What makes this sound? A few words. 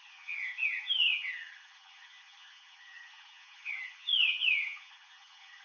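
songbird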